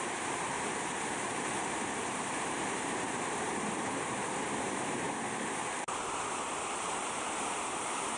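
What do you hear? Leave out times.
Artificial rock waterfall pouring into a swimming pool: a loud, steady rush of splashing water.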